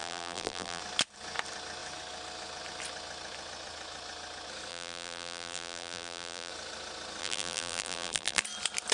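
A car engine idles steadily while the car creeps over objects under its tyre. There are a few sharp cracks about a half and one and a half seconds in, and a rapid run of cracking and popping from about seven and a half seconds in as something is crushed.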